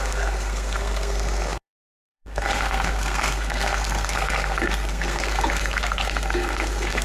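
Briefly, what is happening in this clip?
Pieces of dried Bombay duck (loitta shutki) sizzling in hot oil in a pan, a steady hiss full of small crackles and pops, with a spatula stirring them.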